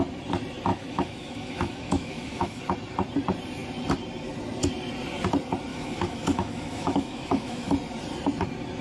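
Steel meat cleaver chopping mutton on a wooden log chopping block: sharp chops at an uneven pace, about three a second.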